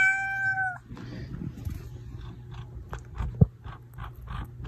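Ragdoll cat giving one clear, steady-pitched meow about a second long, then faint irregular clicks and rustling as her fur brushes against the phone.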